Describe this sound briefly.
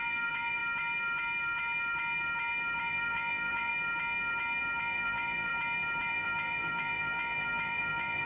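Level-crossing warning bells, the old Griswold mechanical bells, ringing continuously with rapid, even hammer strokes.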